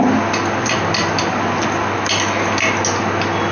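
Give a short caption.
Scattered light clicks and clinks against a mixing bowl as raw banana slices are dipped and turned by hand in bajji batter.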